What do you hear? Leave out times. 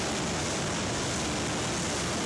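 A pack of racing ATV engines running together, a loud, steady, dense engine noise.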